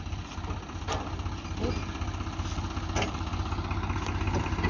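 A diesel engine idling with a steady low throb, with a few faint knocks.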